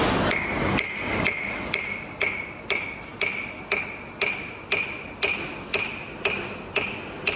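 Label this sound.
hammer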